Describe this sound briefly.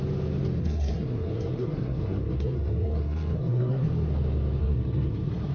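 Diesel engine of a 2019 New Flyer XD40 transit bus heard from inside the cabin, pulling away and gathering speed.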